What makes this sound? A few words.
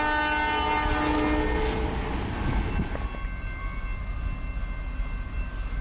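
train horn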